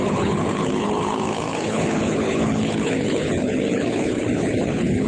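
Steady noise of busy city road traffic, with the engines of many vehicles running as they pass.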